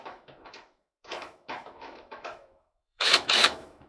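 Cordless drill driving a screw into a clothes dryer's sheet-metal cabinet in short, clicking, rattling bursts. The last two bursts, near the end, are the loudest. The screw is stiff and does not want to turn.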